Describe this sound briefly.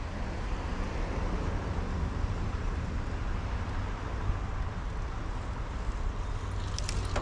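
Steady wind rumble on the microphone and tyre noise of a bicycle ride.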